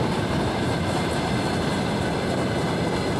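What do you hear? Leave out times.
Freight train of covered hopper wagons rolling past at close range: a steady rumble of steel wheels on the rails, with a few faint high steady tones above it.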